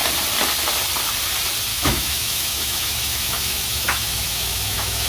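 Frozen sausage and diced peppers, onions and potatoes sizzling on a hot Blackstone flat-top griddle, a steady hiss as the frozen mix cooks down, with a sharp click about one and a half seconds in.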